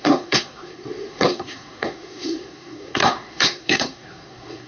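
A metal spoon clinking and scraping against a stainless steel bowl while stirring dry flour. There are about eight sharp, irregular clicks, and they stop about four seconds in.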